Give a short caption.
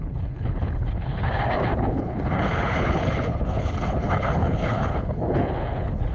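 Wind rushing and buffeting over a handheld camera's microphone in tandem paraglider flight. It is loud throughout and swells and eases in gusts.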